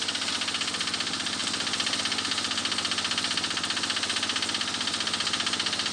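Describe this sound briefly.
Kubota 11.5 hp diesel engine of a walk-behind mini rice combine harvester running steadily as the machine cuts and threshes rice.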